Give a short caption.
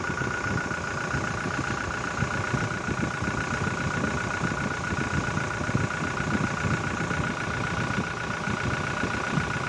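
Toyota Innova four-cylinder common-rail turbodiesel idling steadily at operating temperature, heard close up in the engine bay. It has the fast, even diesel clatter with a steady high whine over it.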